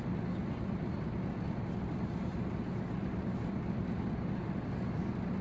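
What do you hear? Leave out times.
Diesel engine of a rear-engined intercity coach running steadily at low revs, heard close to the engine compartment at the back of the bus.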